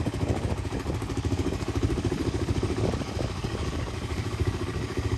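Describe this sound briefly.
A 2014 Suzuki LT-Z400 Quadsport ATV's 398 cc single-cylinder four-stroke engine idling steadily.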